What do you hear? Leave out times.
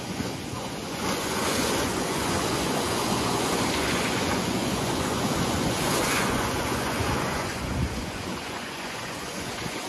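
Sea waves breaking around boulders and washing up over a pebble beach.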